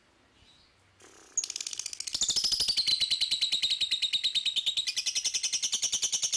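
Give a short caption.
Fischer's lovebird singing its long 'ngekek' chatter: a very fast, even, high-pitched trill.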